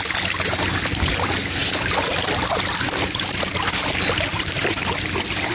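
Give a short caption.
Small waves lapping at a lake's edge: a steady watery hiss scattered with small trickles and clicks.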